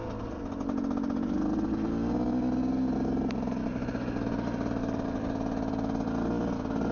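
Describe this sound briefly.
GPX Moto TSE250R dirt bike's 250 cc single-cylinder engine, fitted with a FISCH spark arrestor, running under load as the bike is ridden, revs rising and falling with the throttle.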